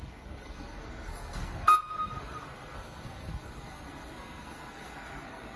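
Matterhorn Gotthard Bahn Tea 2/2 electric shunting locomotive rolling slowly over the tracks with a low rumble. About one and a half seconds in there is a single sharp metallic clank that rings briefly.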